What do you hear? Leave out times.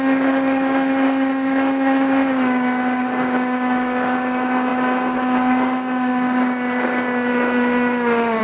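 An RC plane's motor and propeller, heard from the onboard camera, run at a steady whine with a rush of wind over the microphone.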